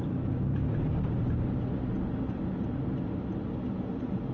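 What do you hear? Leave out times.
Car interior road noise with a steady engine hum while driving.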